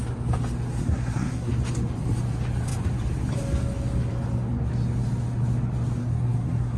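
Steady low hum inside a Shinkansen passenger car standing at the platform: the car's ventilation and on-board equipment running, with a faint higher tone briefly about three and a half seconds in.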